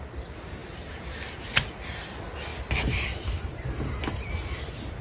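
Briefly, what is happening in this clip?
A few sharp knocks.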